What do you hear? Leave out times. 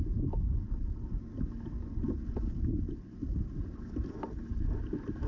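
Wind buffeting an action camera's microphone on open water: a loud, low rushing noise that rises and falls in gusts.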